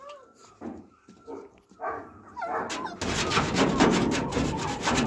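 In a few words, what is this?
dog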